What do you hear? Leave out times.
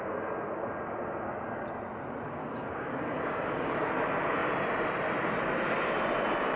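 Boeing 747's four jet engines at take-off power, a steady jet noise that grows louder throughout as the aircraft comes closer.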